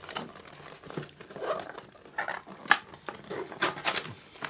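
Printed cardboard box being handled and torn open by hand: irregular rustling and crinkling, with a few sharp snaps about two and a half and three and a half seconds in.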